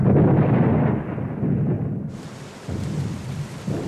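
A loud, low rumble of battle noise on the soundtrack. About two seconds in it drops abruptly to a quieter, hissing layer.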